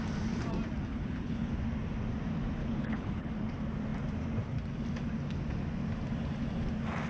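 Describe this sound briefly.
Fire hose nozzle spraying a steady, loud rushing water stream onto a burning shed, over a steady low hum.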